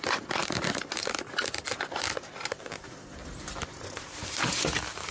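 Handling noise: close rustling and clicking as the handheld camera is moved and clothing brushes past the microphone, busiest in the first two to three seconds, with a sharp knock near the end.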